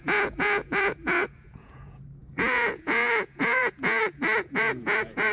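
Mallard duck call blown in a run of quacks: five quick quacks, a short pause, then a long first quack followed by about eight shorter ones, each a little softer, the cadence of a hail or greeting call to mallards overhead.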